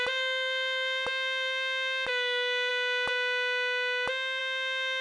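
Yamaha Custom 82Z tenor saxophone holding a long, steady tone high in its range, slurring between written high C# and palm-key D and changing note about every two seconds. A metronome clicks once a second under it.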